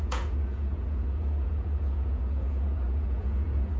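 Steady low electrical hum with a faint hiss, the recording's background noise, broken by a short click about a quarter second in.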